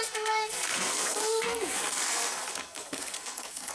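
A child's voice held on one pitch for under a second, then a shorter sliding vocal sound about one and a half seconds in, over light clicks and rattles of plastic game pieces being handled and pushed into a plastic toy barrel.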